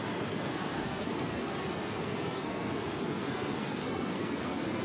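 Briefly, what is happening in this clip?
Mountain stream cascading over boulders: a loud, steady rush of white water.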